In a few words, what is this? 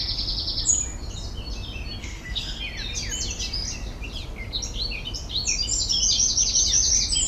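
birds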